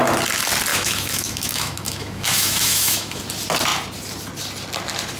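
Packaging of a ready-made puff pastry roll rustling and crinkling as the roll is taken out of its wrapper, in a few bursts, the loudest right at the start.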